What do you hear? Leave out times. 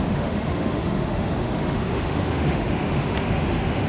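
Steady rushing noise of a river in flood, with wind buffeting the microphone.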